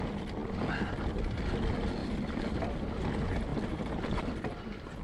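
Mountain bike being ridden over rough ground: steady rattling and clicking of the bike, with wind rumble on the microphone.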